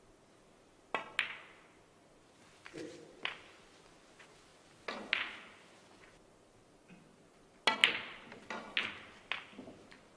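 Snooker balls clicking as a red and then the black are potted: the cue tip striking the cue ball and the cue ball striking object balls, sharp knocks a couple of seconds apart with short ringing tails, the loudest about eight seconds in.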